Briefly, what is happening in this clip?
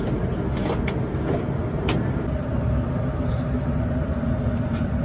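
Steady cabin noise of a parked Boeing 787-9: the low rumble and hum of the cabin air-conditioning and ventilation, with a few faint clicks and knocks scattered through it.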